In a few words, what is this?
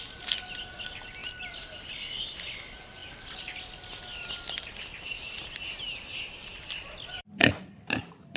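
birds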